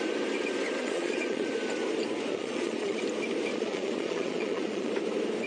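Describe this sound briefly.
Safari game-drive vehicle driving along a bush track: steady engine and road noise.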